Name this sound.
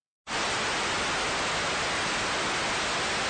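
TV static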